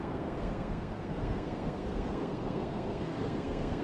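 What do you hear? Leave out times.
Surf washing in over a rocky reef shelf, with wind buffeting the microphone.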